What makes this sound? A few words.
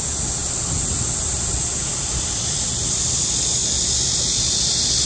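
cicada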